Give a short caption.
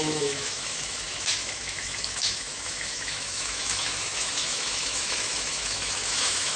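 Garlic, chili and sliced onion sizzling in hot oil in a frying pan, with the scrape and clack of a spatula stirring against the pan.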